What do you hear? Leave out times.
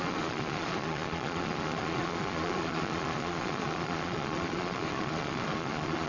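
Suburban electric multiple unit standing at a platform, its onboard equipment humming steadily.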